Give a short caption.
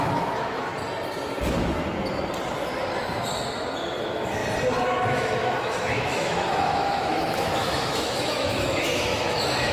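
Echoing gym ambience: indistinct voices of players and onlookers, with basketballs bouncing on a hardwood court.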